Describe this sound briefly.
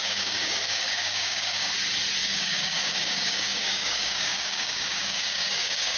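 High-pressure foam lance spraying snow foam onto a truck, a steady loud hiss of the jet.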